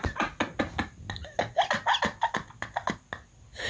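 A person's quiet, breathy, stifled laughter in rapid short pulses, dying away towards the end.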